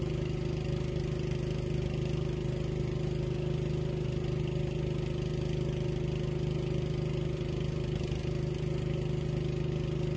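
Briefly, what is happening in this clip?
Small engine running steadily at a constant speed, with no change in pitch or load.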